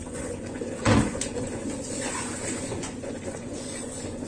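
A single sharp knock about a second in, over faint steady room noise with a low hum.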